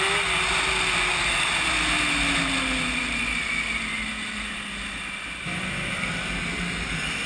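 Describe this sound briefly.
Sportbike engines idling quietly.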